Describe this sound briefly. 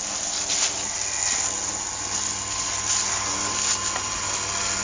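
Footsteps crunching through dry fallen leaves, with light irregular crackles, over a steady low hum.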